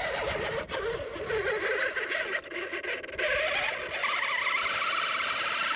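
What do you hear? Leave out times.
Electric RC 6x6 truck's motor and geared drivetrain whining as it crawls over dirt.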